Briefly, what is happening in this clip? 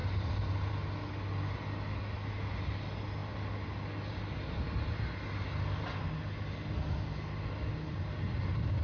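Heavy diesel machinery running steadily, most likely a demolition machine's engine.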